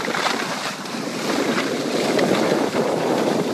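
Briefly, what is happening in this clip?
Wind buffeting the microphone of a skier heading downhill, with skis hissing and scraping over packed snow. The noise swells and dips unevenly.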